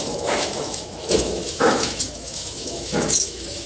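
Grass broom sweeping a tiled floor: a handful of short, soft swishes of the bristles across the tiles, spaced irregularly.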